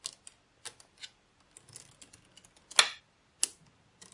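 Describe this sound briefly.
Small magnetic balls clicking as they snap together and are set in place.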